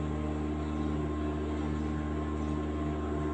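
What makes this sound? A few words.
machine hum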